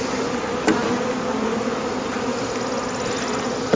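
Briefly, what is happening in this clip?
Honey bees buzzing around open hives in a steady, faint hum.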